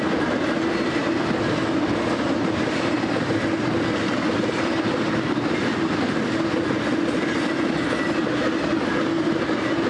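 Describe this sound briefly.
Freight cars of a BNSF intermodal train, loaded with double-stacked containers and highway trailers, rolling steadily past: an even rumble of steel wheels on rail with a clickety-clack and a steady low hum.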